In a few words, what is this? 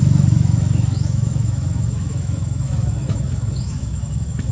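vehicle engine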